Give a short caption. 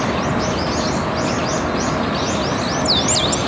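Steady distant city and industrial hum across the harbour.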